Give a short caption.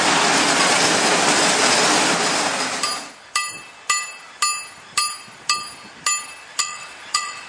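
PKP EN57 electric multiple units passing close by at speed, wheels knocking over the rail joints.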